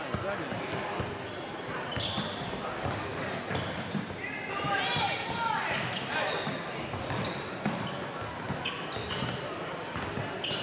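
Gym game sound from a youth basketball game: a basketball bouncing and short high squeaks of sneakers on the hardwood court, over constant chatter and calls from spectators and players in a large echoing hall. One voice is raised in a shout about four and a half to five and a half seconds in.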